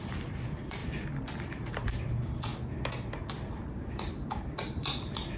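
Close-miked eating: a dozen or so sharp, irregular mouth clicks from chewing a bite of food.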